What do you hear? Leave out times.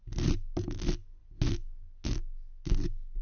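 Long fingernails scratching and rubbing directly on a bare microphone's metal mesh grille, picked up loud and close with a heavy low rumble.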